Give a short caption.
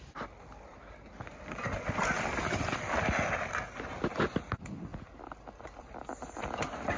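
Mountain bikes descending a steep dirt trail: tyre noise over mud and roots that swells and fades, with rattles and sharp knocks from the bikes.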